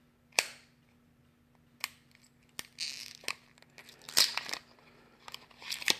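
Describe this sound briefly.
Plastic heat-shrink wrap being peeled and torn off an 18650 lithium-ion battery by hand, the old wrap coming off before the cell is rewrapped. It makes an irregular string of sharp cracks and short crinkling rustles.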